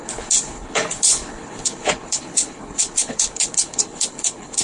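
Dark compound chocolate being chopped with a manual vegetable-cutter chopper: sharp chopping clicks, spaced at first and then quickening to about four or five a second about halfway through.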